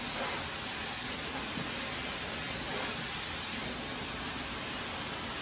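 Handheld hair dryer running steadily, a constant airy hiss, as it blows through long hair being worked with a round brush.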